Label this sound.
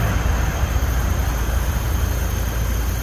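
background noise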